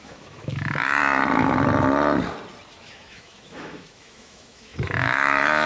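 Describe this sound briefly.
A Cape buffalo cow bellowing in distress as lions hold her down.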